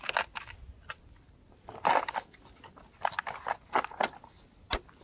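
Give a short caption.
Clear plastic lure box being handled: hard lures clicking and rattling in their compartments, the lid and latches clicking shut and open, with rustling.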